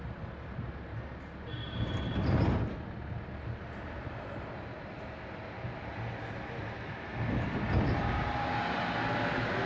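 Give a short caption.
Heavy truck's engine running steadily under way, heard from inside the cab.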